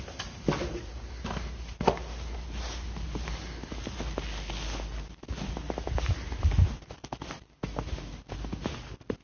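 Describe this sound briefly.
Footsteps walking through snow, an uneven run of steps with a few sharper knocks among them.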